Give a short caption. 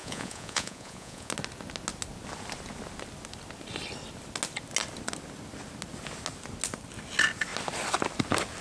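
Cedar campfire crackling, with sharp pops at uneven intervals.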